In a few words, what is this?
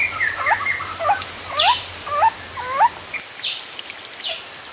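insects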